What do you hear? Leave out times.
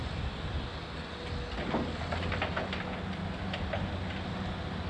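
Heavy diesel machinery running steadily: an excavator and dump truck at work, with a faint steady whine over the engine hum.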